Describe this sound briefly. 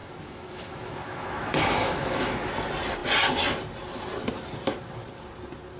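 A spatula stirring rice and broth in a stainless steel stockpot.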